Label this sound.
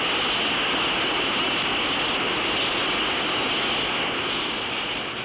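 furnace fire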